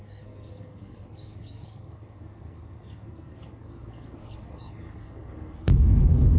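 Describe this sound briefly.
Small birds chirping in many short, repeated calls over a low background hum.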